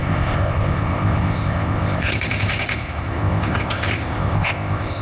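Backhoe engine running steadily while its hydraulic breaker hammers on concrete in one rapid burst of blows lasting under a second, about one and a half seconds in, followed by a few single knocks.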